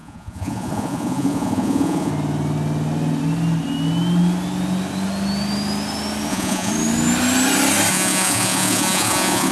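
Turbocharged 440 big-block V8 in an old Dodge pickup pulling away under throttle. The engine comes in suddenly about half a second in, and a turbo whine climbs steadily in pitch over several seconds, with a rushing hiss building loudest near the end.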